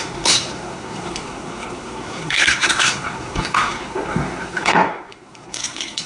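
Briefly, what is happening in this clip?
Eggshells being cracked open over a ceramic plate: sharp taps and crunching of shell in several short clusters, with light clinks against the plate.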